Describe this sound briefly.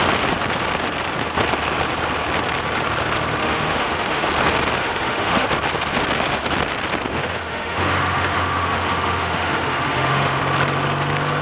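BSA A65 Thunderbolt 650 cc parallel-twin engine running on the road, under a heavy rush of wind noise over the microphone.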